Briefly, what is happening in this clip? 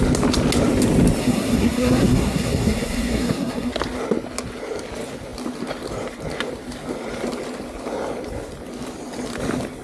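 Mountain bike riding down a dirt singletrack: knobby tyres rolling over hardpack, the bike rattling over bumps and wind rushing over the camera.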